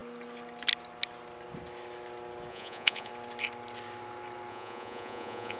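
Hot tub's electric pump motor running with a steady mains-frequency hum, with a few short clicks about one second and three seconds in.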